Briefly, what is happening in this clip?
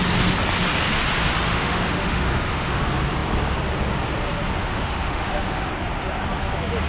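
City street traffic on a wet, slushy road: a steady wash of tyre hiss and engines.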